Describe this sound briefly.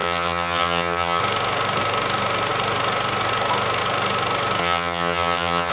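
Steady mechanical hum and hiss with a constant high whine running through it, unchanging throughout.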